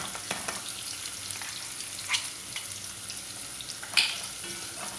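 Chopped onion, ginger and garlic sizzling in hot oil in a pot, stirred with a wooden spatula that clacks and scrapes against the pot a few times, the loudest clack about four seconds in.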